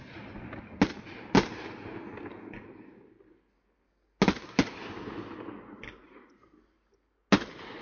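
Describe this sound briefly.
Aerial fireworks shells bursting.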